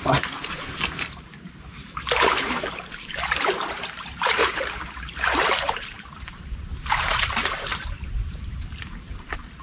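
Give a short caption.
Rustling and crunching of dry bamboo leaves and undergrowth underfoot as someone moves through a bamboo thicket.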